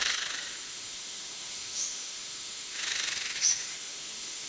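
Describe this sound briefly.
Nature ambience.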